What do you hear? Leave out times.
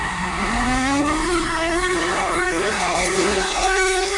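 Small two-stroke nitro engines of radio-controlled cars running.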